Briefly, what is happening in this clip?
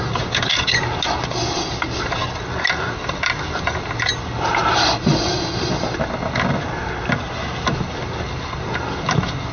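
Screwdriver tips clicking and scraping against the steel spring retainer of an NV4500 shifter stub in sporadic sharp metal taps while the spring is being compressed and twisted into place.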